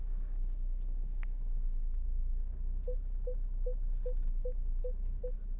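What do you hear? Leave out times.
Low rumble of the car running slowly in reverse, heard from inside the cabin.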